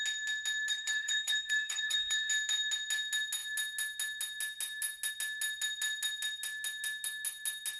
Sound effects > Other
Glass applause 17
applause, cling, clinging, FR-AV2, glass, individual, indoor, NT5, person, Rode, single, solo-crowd, stemware, Tascam, wine-glass, XY